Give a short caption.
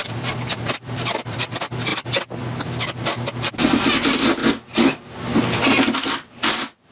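Hand work on the wooden frame.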